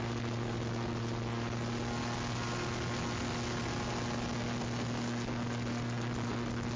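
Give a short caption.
Airboat's engine and caged propeller running steadily at speed, a loud constant drone with a deep hum.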